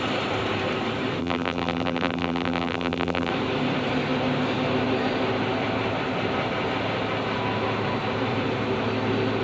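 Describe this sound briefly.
Roll-fed paper cup printing machine running at speed: a steady, even mechanical noise of its rollers and drives, with a few constant hum tones under it.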